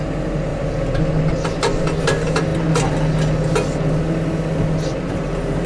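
Case Maxxum 150 tractor's six-cylinder diesel engine running steadily, heard from inside the cab. It gets louder about a second in as the Kverneland reversible plough is lifted out of work, with a handful of sharp clicks and knocks through the middle.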